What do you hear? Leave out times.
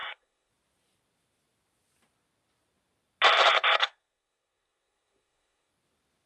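Uniden scanner's speaker playing back brief recorded narrowband FM radio transmissions.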